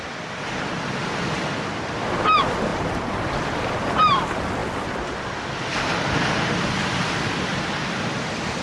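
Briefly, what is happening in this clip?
Steady surf and ocean ambience, an even wash of wave noise.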